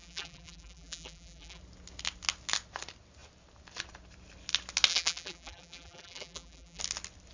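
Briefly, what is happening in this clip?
Dried modelling-clay macaron shells being cracked and crumbled apart by hand.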